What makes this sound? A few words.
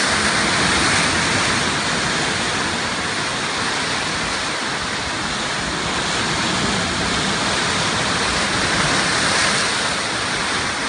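ocean surf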